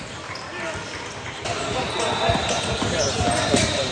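Basketball game sound in a gym: a ball bouncing on the hardwood court, with voices of players and onlookers in the background. About one and a half seconds in, the sound changes suddenly and the bouncing and court noise get louder.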